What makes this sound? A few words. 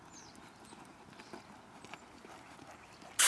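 horse hooves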